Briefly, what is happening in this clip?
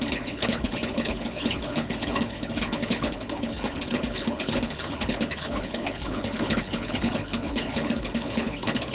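Commercial dough mixer running steadily, its motor humming with a dense rapid rattle as it kneads bun dough in the steel bowl.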